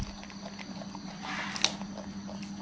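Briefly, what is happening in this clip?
Monkeys biting, chewing and peeling green bean pods: scattered small crunches, snaps and nibbling clicks.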